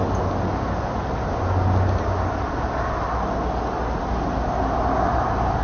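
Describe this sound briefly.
Rural ambience: scattered short, high chirps of small birds over a low, steady rumble.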